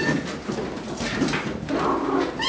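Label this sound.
kitten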